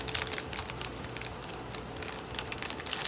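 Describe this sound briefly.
Packaging crinkling and rustling in irregular bursts of small clicks as the next bracelet is handled and unwrapped.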